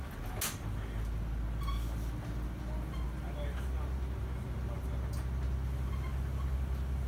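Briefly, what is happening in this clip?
Inside a Volvo city bus under way.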